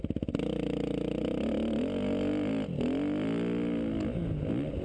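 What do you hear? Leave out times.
Dirt bike engine heard from a camera on the bike, revving up and falling back over and over as the rider opens and closes the throttle through the track's jumps and turns, with rattling from the ride over rough ground.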